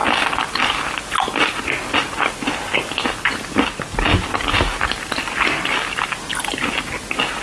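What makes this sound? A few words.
chewing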